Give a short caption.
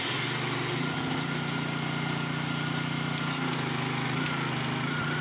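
Gas pressure washer's small engine starting on its first start.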